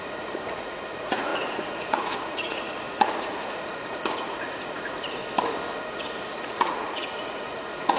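Tennis rally: the ball struck by racquets and bouncing on the court, a string of sharp pops roughly a second apart.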